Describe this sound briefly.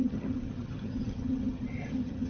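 Cabin running noise of a Stadler FLIRT electric multiple unit travelling at speed: a steady low rumble from the wheels on the track.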